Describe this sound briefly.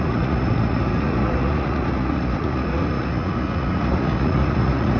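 Neoplan N4426/3 Centroliner double-decker bus's Mercedes OM 501 LA V6 diesel and Voith Diwa 864.3E automatic gearbox, heard close up at the gearbox hatch.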